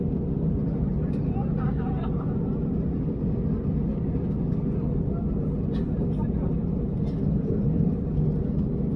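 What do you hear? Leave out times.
Steady rumbling drone of a jet airliner's cabin in cruise, engine and airflow noise, with faint passenger voices in the background.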